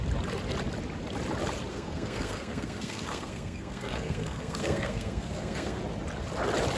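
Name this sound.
wind and water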